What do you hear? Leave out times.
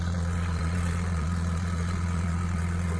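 Diesel engine of a Komatsu D20P bulldozer running steadily under work.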